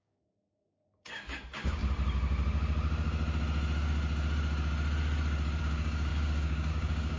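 Honda Africa Twin's 998 cc parallel-twin engine: the electric starter cranks briefly about one and a half seconds in, the engine catches and settles into a steady idle, then cuts off abruptly near the end. It keeps running after the starter button is released, the sign that the start-then-die fault of the carbon-fouled starter switch is cured.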